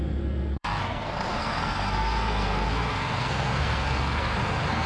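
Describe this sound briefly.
Dump truck engine running steadily under load.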